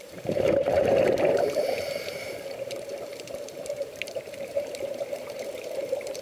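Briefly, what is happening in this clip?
Scuba diver breathing through a regulator underwater.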